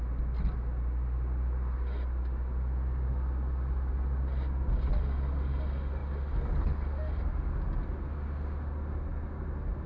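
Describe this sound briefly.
Steady engine drone and road noise heard inside a moving car.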